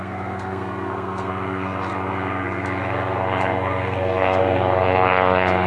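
A Piper L-4 Grasshopper and a Cessna Bird Dog flying past together, their piston engines and propellers droning steadily and growing louder as they approach. The propeller buzz is strongest in the last second or two.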